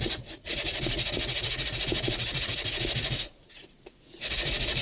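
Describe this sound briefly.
Hand sanding of a sapele wood razor scale with a sanding block: a steady scratchy hiss of sandpaper strokes on wood, stopping for a few short pauses.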